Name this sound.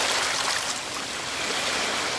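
waves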